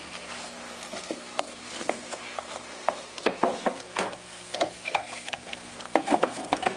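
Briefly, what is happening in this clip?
Spatula scraping and tapping inside a plastic food processor bowl of chopped apples and walnuts, with scattered clicks and knocks as the bowl and lid are handled.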